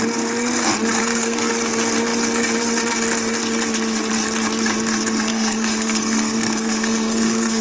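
Electric countertop blender running steadily, blending pomegranate seeds with ice and water into juice. A steady motor hum with whirring, its pitch stepping up slightly about a second in.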